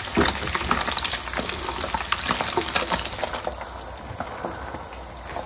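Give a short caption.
Pretzel-breaded walleye chunks deep-frying in hot oil, a steady crackling sizzle with a few sharp clicks of metal tongs against the pan.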